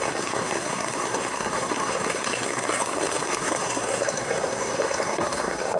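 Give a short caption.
Fish stew bubbling steadily in its sauce in a pot, with about ten sharp clicks or knocks scattered through it.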